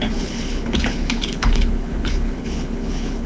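Irregular keystrokes and clicks on a computer keyboard as a value is typed in, over a low steady hum.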